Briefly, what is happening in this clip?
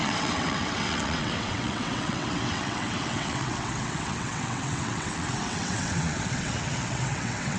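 Boeing 737 MAX 8 jetliner with CFM LEAP-1B turbofans flying low overhead on landing approach. Its engines make a steady rush of jet noise.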